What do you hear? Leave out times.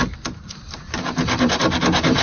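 Hand sanding a wet fibreglass front bumper with a small piece of sandpaper, in quick back-and-forth strokes.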